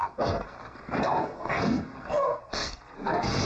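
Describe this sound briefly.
Sword-fight sound: men shouting short battle cries, about ten yells in quick succession, mixed with swishes and thuds of the fighting.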